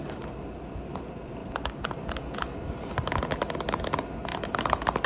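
Cardboard and plastic packaging of small blind boxes being handled and opened: a sharp click at the start, then quick runs of small crinkles and clicks, busiest in the second half.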